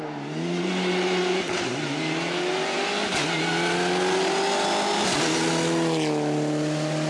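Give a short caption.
Ford Fiesta rally car's turbocharged four-cylinder engine pulling hard at high revs. It climbs in pitch and drops back at each gear change, with lifts and blips for corners. There are several short passes, each breaking off suddenly.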